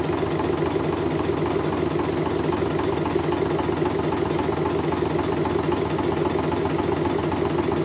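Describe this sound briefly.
CNY computerized embroidery machine stitching out a design: the needle runs at a steady, fast, even rate while the embroidery unit shifts the hoop.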